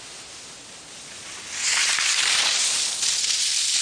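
Loud, steady hiss of a rider sliding belly-down over packed snow, coming in abruptly about two seconds in, with a few faint crunchy clicks.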